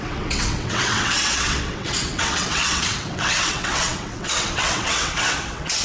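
Keyless chuck of a cordless drill being twisted by hand to change the bit, giving a run of short, uneven ratcheting clicks.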